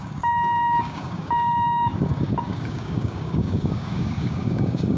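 Level crossing barrier's warning buzzer beeping a steady high tone, about half a second on and half a second off, then stopping a little over two seconds in after a last short blip. Motorcycle and scooter engines then run as they cross the tracks.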